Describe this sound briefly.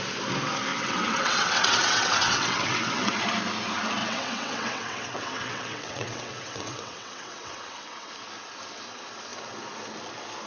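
Model trains running on a model railway layout, a steady rolling rattle of wheels on track.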